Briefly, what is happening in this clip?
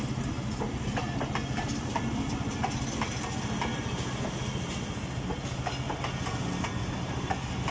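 Passenger coaches of a Pakistan Railway train rolling past at close range: a steady rumble of steel wheels on the rails, with frequent clicks and knocks as the wheels cross rail joints.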